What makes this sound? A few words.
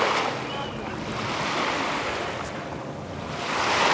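water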